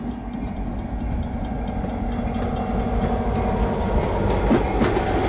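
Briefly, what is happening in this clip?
Southern Pacific diesel freight locomotives passing close by, wheels clattering rapidly over the rail crossing.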